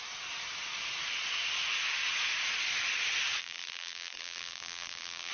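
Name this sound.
model train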